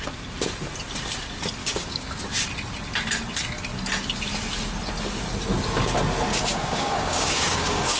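Fluid dripping from the underside of an opened automatic transmission case: irregular small drips and ticks over a low steady hum.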